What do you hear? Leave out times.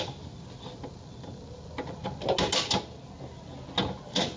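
Plastic casing parts of an HP LaserJet M1132 printer clicking and knocking irregularly as it is taken apart by hand.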